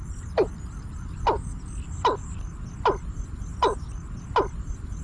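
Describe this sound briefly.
A bird call played from a speaker as a trapping lure.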